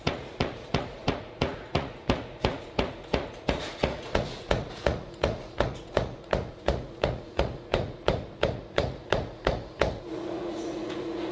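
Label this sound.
noodle knife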